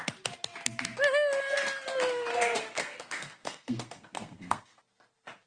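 A small group applauding, the clapping thinning out and stopping about four and a half seconds in. About half a second in, a voice calls out one long held note that sinks slightly in pitch.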